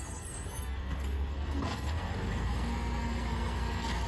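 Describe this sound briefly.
Automated side-loader garbage truck working the street. Knocks and clatter come as its hydraulic arm handles a recycling cart.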